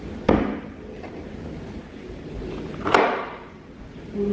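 Two sharp knocks, like a kitchen knife striking a cutting board, about two and a half seconds apart, each with a short ringing tail.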